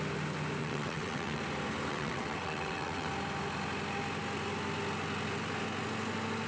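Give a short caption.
Tractor-driven wheat thresher running while straw is fed in.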